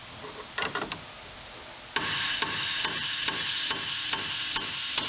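Hammer blows on a Jeep Grand Cherokee's aluminum steering knuckle, knocking the upper ball joint's stud loose from the knuckle. There is a single blow about half a second in, then a quick run of strikes about two or three a second over a loud steady hiss.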